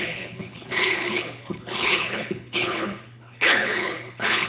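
Small dog growling and yapping in short bursts, about once a second.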